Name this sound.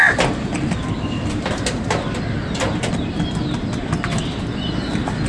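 crow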